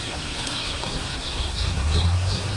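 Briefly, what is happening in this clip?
Countryside ambience: birds chirping and calling again and again, over a low wind rumble on the microphone that swells in gusts.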